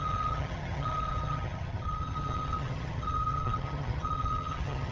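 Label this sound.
reversing alarm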